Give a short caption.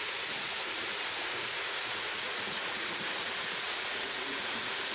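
Roco HO-scale ÖBB 1044 model locomotive and its coaches running laps on the track: a steady whirring rush from the small electric motor and the metal wheels rolling on the rails.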